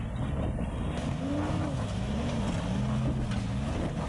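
Four-wheel-drive ute's engine revving up and down under load as it climbs a rocky step, with tyres scrabbling on loose rock and dirt.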